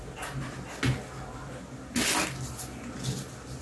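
Hands handling grosgrain ribbon while wrapping it around a bow's centre: faint rustling, a small click about a second in and a louder, brief rustle just after two seconds.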